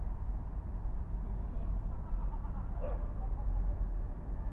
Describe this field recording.
22:58 Brno, Lužánky - park ambience, winter night, (remote microphone: AOM5024HDR | RasPi2 /w IQAudio Codec+)